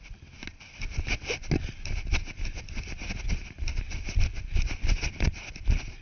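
Running strides thumping through a body-worn action camera, with wind rumbling over its microphone. The thumps come irregularly, about two a second, and are heaviest in the second half.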